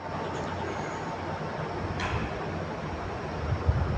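Steady low rumble and hiss of background noise, with a sharp click about two seconds in and a low bump near the end.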